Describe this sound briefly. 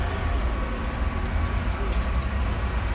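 Ganz articulated tram moving slowly along a depot track with a continuous low rumble.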